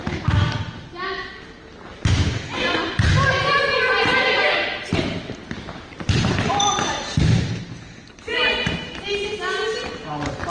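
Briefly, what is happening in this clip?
Volleyball impacts in a large gym.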